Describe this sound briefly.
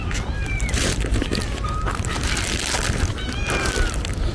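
Cats meowing faintly now and then over crunching and rustling noises.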